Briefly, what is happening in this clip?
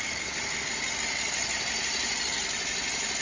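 BMW 116i's N43 1.6-litre four-cylinder petrol engine idling steadily, heard from underneath the car.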